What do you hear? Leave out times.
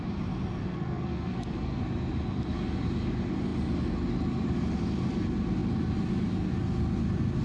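Diesel freight locomotives approaching and passing at speed, led by Norfolk Southern's Southern Heritage GE ES44AC with a C44-9W trailing: a steady engine rumble with wheel and rail noise that grows louder as the train nears.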